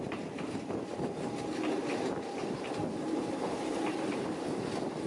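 Kōnan Railway 7000 series electric train, a former Tokyu 7000 series stainless-steel set, rolling past close by at low speed. It makes a steady rumble, and its wheels clack over rail joints every second or so.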